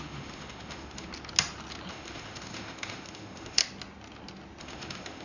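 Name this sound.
toy truck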